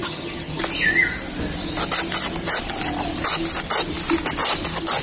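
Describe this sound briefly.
Young green jackfruit being sliced on a boti blade.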